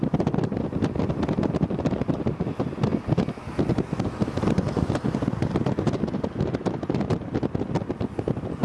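Wind buffeting the microphone over the rumble of a moving vehicle's engine and road noise, a steady low rumble broken by frequent crackling gusts.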